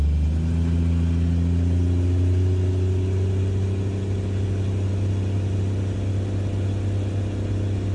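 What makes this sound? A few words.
jeep engine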